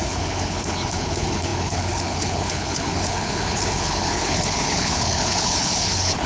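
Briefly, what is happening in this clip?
Steady street traffic: vehicle engines running with a low, steady hum.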